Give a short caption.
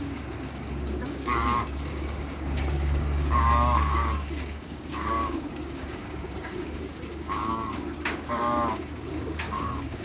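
Domestic geese honking, a dozen or so short calls scattered through.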